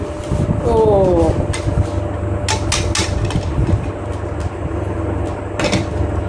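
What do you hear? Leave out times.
Alexandrine parakeet moving about and playing on a plastic surface: scattered sharp clicks and knocks.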